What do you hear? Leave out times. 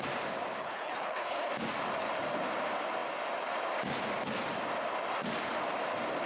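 Fireworks display: a continuous dense rushing, crackling noise.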